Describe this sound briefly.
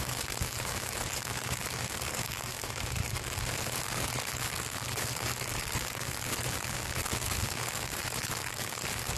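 Steady rain pattering, heard as a continuous crackle of many small drop hits close to the microphone.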